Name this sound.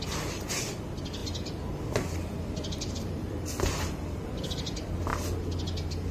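rooster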